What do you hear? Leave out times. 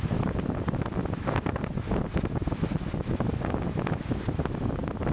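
Wind buffeting the microphone of a camera mounted on a racing bicycle at speed: a steady rushing rumble with no pauses.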